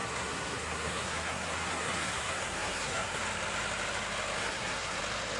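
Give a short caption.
Farm tractor engines running steadily at low revs, with a small vintage tractor driving off the pulling track.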